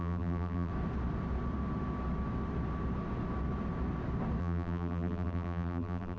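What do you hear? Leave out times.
Cab-interior running noise of an NS ICM (Koploper) electric multiple unit travelling at speed: a steady rumble of wheels on rail with a thin, steady high whine.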